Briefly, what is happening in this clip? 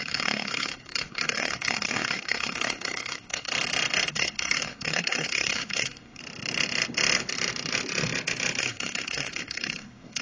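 Coil-type putt-putt steam boat buzzing and rattling fast: its mini Altoids tin and Coke-can bottom clatter against the vibrating copper coil, which is heated by an olive-oil flame.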